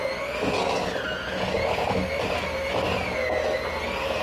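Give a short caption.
Electric hand mixer running with a steady whine, its beaters whipping butter, powdered sugar and Baileys Irish cream into frosting in a bowl.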